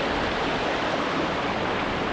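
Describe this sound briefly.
River water rushing over flat rock ledges and small cascades, heard close to the water: a steady, full rush of water.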